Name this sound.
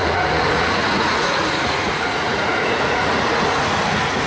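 crossing bell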